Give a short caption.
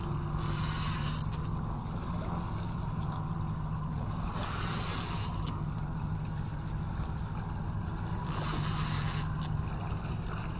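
A boat's engine runs steadily at idle with a low hum.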